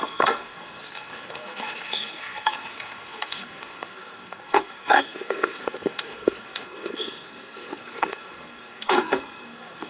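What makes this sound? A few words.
camp stove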